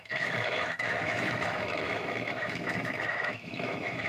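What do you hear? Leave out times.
Water running and splashing in a steady rush.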